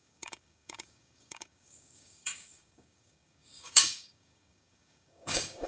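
Three pairs of quick light clicks about half a second apart, then handling sounds as a heavy red battery cable with a crimped copper lug is set down on a steel workbench. The loudest is a sharp knock about four seconds in.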